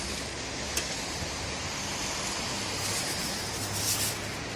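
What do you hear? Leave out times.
Wind buffeting the microphone over the steady hum of distant city traffic.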